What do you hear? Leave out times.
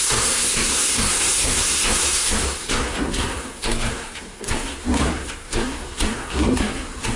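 Steam locomotive.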